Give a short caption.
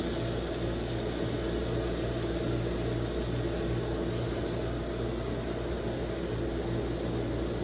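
Steady hum of a rolled-ice-cream machine's refrigerated cold plate. Several short rustles come from foil snack bags and popcorn being tipped out onto the steel plate.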